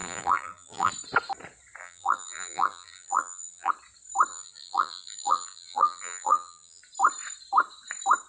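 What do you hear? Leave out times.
White-breasted waterhen (ruak-ruak) calls.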